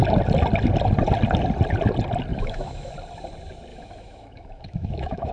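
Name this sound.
scuba bubbles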